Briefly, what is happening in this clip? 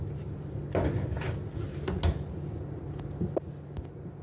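A plastic dough scraper cutting through soft bread dough and knocking and scraping on the work surface: several separate taps and scrapes.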